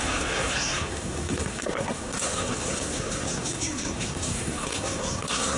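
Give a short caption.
Ladle and boiled octopus being lifted from a pot of turmeric broth into a plastic colander: scattered wet taps and clicks with a light patter of dripping.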